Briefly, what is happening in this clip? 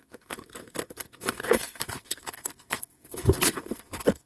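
Paper banknotes rustling and flicking as Korean won notes are handled and counted by hand, with sharp clicks and taps in among the rustle.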